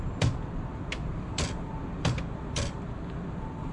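Motorhome entry door latch and handle clicking and rattling, about five sharp clicks spread over a few seconds, as the door is worked open.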